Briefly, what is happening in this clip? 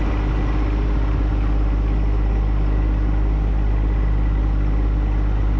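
John Deere 1025R compact tractor's three-cylinder diesel engine running at a steady speed, heard close up as the tractor drives along.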